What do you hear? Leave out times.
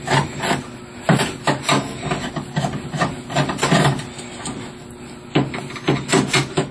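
Irregular clicks, taps and knocks of hands working inside a desktop PC's sheet-metal case: a screwdriver backing out the motherboard screws, with loose screws and a plastic power connector rattling against the chassis.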